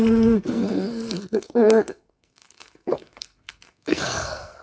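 Plastic sweet wrappers crinkling and rustling as a hand rummages through a pile of candy packets. It comes as a few light clicks and then a longer rustle about four seconds in.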